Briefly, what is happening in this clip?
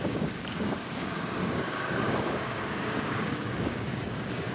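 On-board sound of a KTM 250 Adventure's single-cylinder engine running on a bumpy dirt track, largely buried under wind buffeting the camera's microphone, which rises and falls in gusts.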